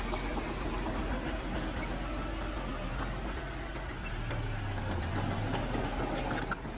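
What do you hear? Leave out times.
Heavy diesel engine of earthmoving machinery running steadily at work.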